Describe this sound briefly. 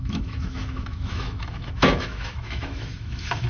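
Electrical wire being fed through a temperature controller's housing and knockout hole: light rustling, scraping and small clicks.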